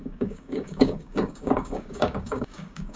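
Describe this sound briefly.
Brass fuel valve being screwed onto a wooden mounting block with a hand screwdriver: irregular small clicks, scrapes and taps of metal parts on wood.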